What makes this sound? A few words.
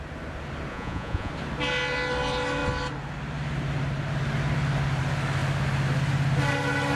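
diesel locomotive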